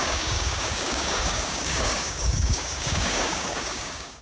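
Wind buffeting the microphone in uneven low gusts over a steady hiss of wind and surf; the sound drops out briefly near the end.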